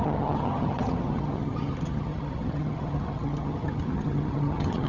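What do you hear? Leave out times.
Steady outdoor background noise with a low rumble, swelling and fading several times in slow waves, with a few faint clicks.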